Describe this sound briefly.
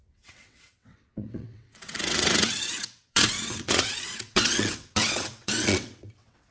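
DeWalt cordless driver driving screws through a metal faceplate into a wooden bowl blank.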